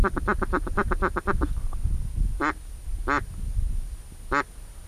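Duck quacking: a fast run of short quacks, about seven a second, that stops about two seconds in, followed by three single, longer quacks spaced about a second apart.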